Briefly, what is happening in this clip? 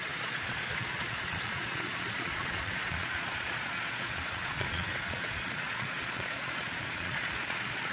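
Steady rain falling on an umbrella overhead, over the rush of floodwater running through an arroyo and spilling over a low crossing.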